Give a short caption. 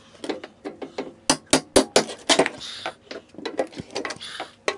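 Handling noise as a lifting strap is rigged through the handles of a heavy battery: scattered clicks, knocks and rattles.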